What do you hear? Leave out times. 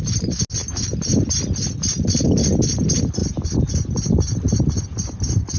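Kathiyawadi mare's hooves on a dirt farm track as she is ridden at a steady pace.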